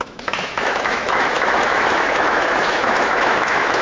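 Audience applauding: a few scattered claps at first, filling out within a second into steady applause.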